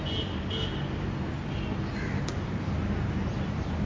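Outdoor background with a steady low rumble, two short high bird calls near the start, and a single sharp click about halfway through.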